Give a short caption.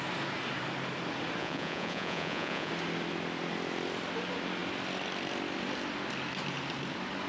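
City street traffic: a steady wash of road noise.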